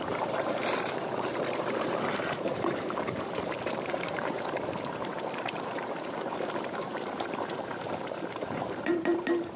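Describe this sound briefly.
A pot of chicken gravy bubbling and steaming over a wood fire.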